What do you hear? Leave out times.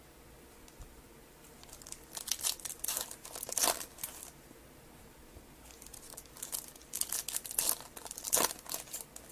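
Foil wrappers of Panini Donruss Optic basketball card packs being crinkled and torn open by hand.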